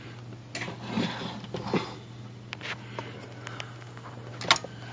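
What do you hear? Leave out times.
Scattered clicks and knocks from a folding Corona manual typewriter being handled and turned upright on the bench after its draw band is fitted, over a low steady hum.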